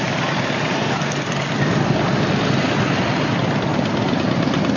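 A procession of cruiser and touring motorcycles riding past one after another at low speed, their engines running together in a steady loud drone.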